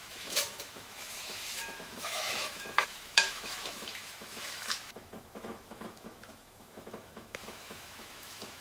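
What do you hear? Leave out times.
Kitchen utensils clinking and scraping against a glass mixing bowl and dishes.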